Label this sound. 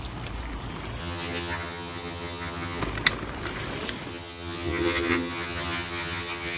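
dove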